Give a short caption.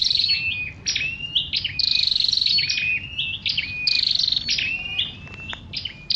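A red-capped small songbird.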